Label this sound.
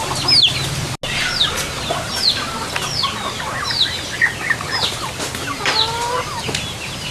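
bird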